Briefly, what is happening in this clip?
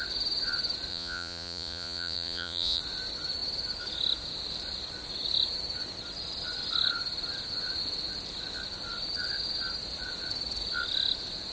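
Night insect chorus.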